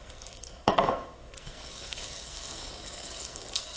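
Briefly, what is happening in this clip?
A measuring cup scooping dry rice out of a plastic tub, the grains rattling with a knock or two.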